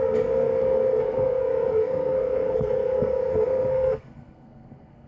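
NEMA 17 stepper motor turning the threaded-rod lead screw of a homemade CNC's X axis at slow speed, a steady whine. It cuts off abruptly about four seconds in as the carriage ends its one-inch move.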